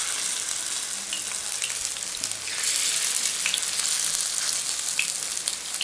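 Masala-coated egg cubes sizzling as they shallow-fry in hot oil in a non-stick pan, with a steady hiss and scattered small crackles and pops. The sizzle grows a little louder about two and a half seconds in as more pieces go into the oil.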